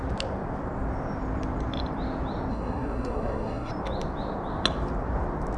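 Steady outdoor background rumble with faint, short chirps of small birds now and then, and a few sharp taps, the loudest about five seconds in, as a carrion crow's beak strikes the table while it picks up shrimp.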